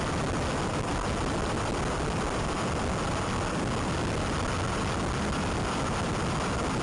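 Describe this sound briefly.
Motorcycle riding at road speed: the engine running under loud, steady wind noise on the bike-mounted microphone.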